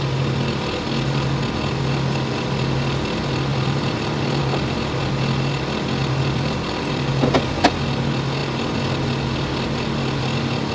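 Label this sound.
truck engine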